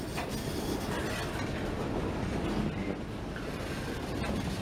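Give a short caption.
CSX freight train of boxcars rolling past close by: a steady loud rumble with the wheels clattering over the rails.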